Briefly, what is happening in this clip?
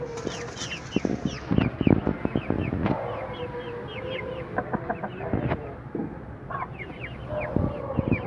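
Rooster and hens clucking, with a few drawn-out lower calls, over a steady stream of short, high, falling chirps. Scattered sharp knocks come in clusters.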